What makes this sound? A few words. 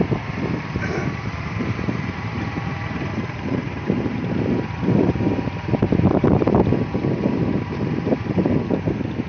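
motorcycle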